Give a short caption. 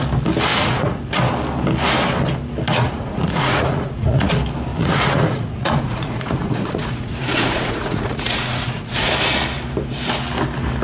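Wet, soapy sponges being pressed and squeezed by hand in a sink of water, making squelching, crackling squishes as water and foam are forced through the pores.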